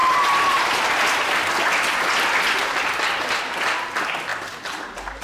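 Hall full of schoolchildren applauding, loud at first and gradually dying away near the end.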